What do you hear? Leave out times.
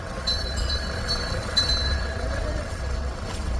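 Steady low rumble of outdoor street noise from traffic, with faint voices and a few short high-pitched chirps.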